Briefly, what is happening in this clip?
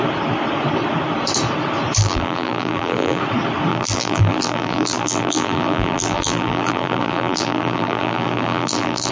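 Irregular, scattered clicks of a computer keyboard and mouse being worked, over a steady background hiss.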